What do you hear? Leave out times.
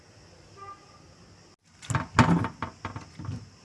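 Scattered light knocks and clunks of household handling.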